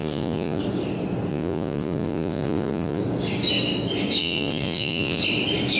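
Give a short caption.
Small birds chirping over a steady low background noise.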